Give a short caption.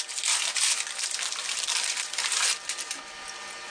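Baseball card pack wrapper crinkling and rustling in quick crackly runs as it is handled.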